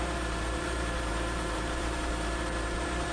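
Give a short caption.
Caterpillar C7 diesel engine of a bucket truck running steadily at raised speed, powering the aerial's hydraulics while the boom moves.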